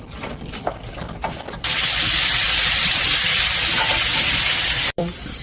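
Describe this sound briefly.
Thin slices of beef brisket sizzling hard in a grill pan as chopsticks turn them.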